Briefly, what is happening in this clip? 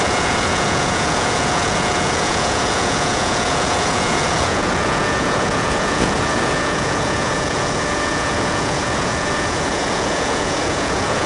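Steady hiss and motor whine from the Multiplex Easy Star's electric motor and propeller, heard on the plane's onboard audio sent over the video link.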